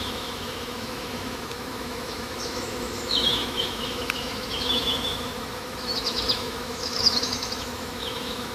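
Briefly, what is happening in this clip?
Swarm of honey bees flying, a steady many-winged hum.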